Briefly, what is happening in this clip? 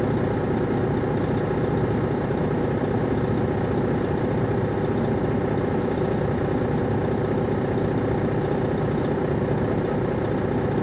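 The Detroit Diesel Series 60 diesel engine of a 2002 MCI D4500 coach running steadily, heard from inside the bus.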